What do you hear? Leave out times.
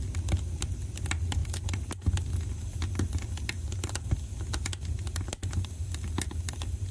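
Fire crackling: dense, irregular pops and snaps over a steady low rumble.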